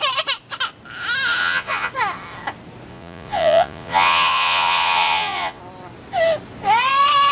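Yellow-naped amazon parrot calling: a quick run of short, choppy syllables, then two long drawn-out calls, each held for over a second and sliding down in pitch at the end.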